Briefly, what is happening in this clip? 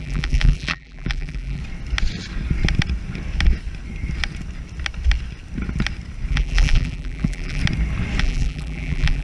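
Skis sliding and scraping over snow on a downhill run, with wind rumbling on the microphone and scattered sharp clicks and knocks throughout.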